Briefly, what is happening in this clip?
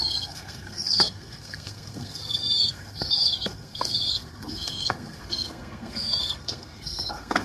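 Two pigeons fighting, their wings slapping and flapping with a few sharp claps.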